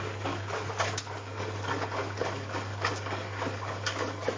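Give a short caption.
Ardo A 500L washing machine running on its 60° cotton programme.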